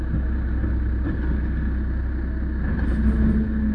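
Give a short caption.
Car engine idling, heard from inside the cabin: a steady low hum, with a few light knocks.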